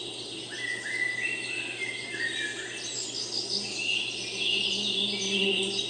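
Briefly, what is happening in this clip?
Woodland songbird singing.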